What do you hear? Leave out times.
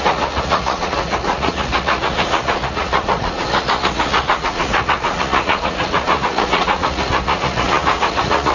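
Steam train running at speed, heard from a carriage window: the locomotive's chuffing and the carriages' wheels clattering over the rail joints make a steady, fast, even rhythm.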